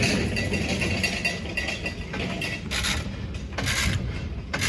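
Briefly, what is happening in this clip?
Mechanical rattling and clattering as boat gear is handled.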